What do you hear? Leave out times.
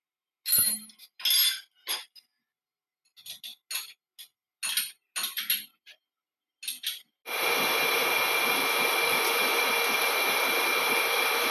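Several short metallic clinks and knocks.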